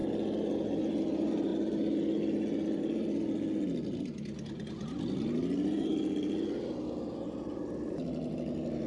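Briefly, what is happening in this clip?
Whine of a radio-controlled rock crawler's electric motor and gearbox, its pitch rising and falling with the throttle.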